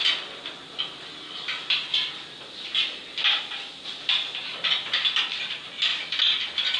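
Electrical wire being pulled by hand through plastic conduit and a junction box: irregular clicks, ticks and short scrapes of the wire rubbing and catching as it is fed through.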